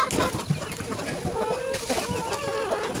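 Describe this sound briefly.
A flock of chickens clucking continuously as they crowd around the feed, many short calls overlapping.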